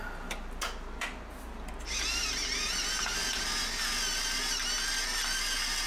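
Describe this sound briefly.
A few clicks.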